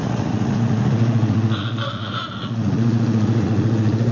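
Old vehicle engine running steadily at low speed as it drives slowly past, with a brief high-pitched tone about two seconds in.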